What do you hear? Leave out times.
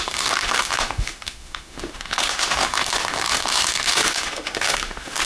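Crinkly plastic packaging rustling in irregular bursts as small bags are handled, cut with scissors and torn open.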